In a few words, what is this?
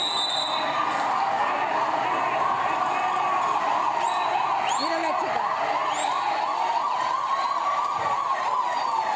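siren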